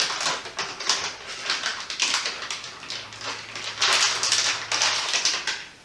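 Rustling and rubbing of rubber-gloved hands handling a soft plastic packet of wipes, in irregular bursts that stop near the end.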